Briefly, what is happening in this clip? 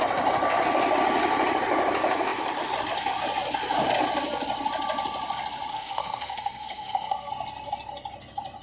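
Al Ghazi tractor's diesel engine running under load with its PTO-driven wheat reaper cutting, a steady rapid mechanical chatter.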